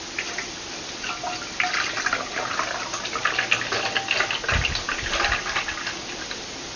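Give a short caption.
Antifreeze concentrate poured from a bottle into a plastic measuring jug.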